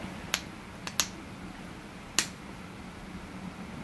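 A few small, sharp clicks of small plastic shock-tool parts knocking together as they are handled and fitted, the loudest a little past halfway, over quiet room tone.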